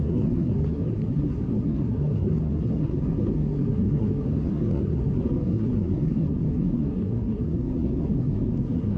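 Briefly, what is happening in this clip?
Jet airliner cabin during the takeoff roll: the engines and the wheels on the runway make a loud, steady low rumble, with a faint whine from the engines above it.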